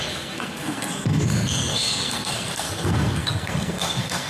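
Table tennis point being played: sharp echoing knocks of the ball off bats and table, the loudest about a second in, with short high squeaks of shoes on the sports hall floor about two seconds in.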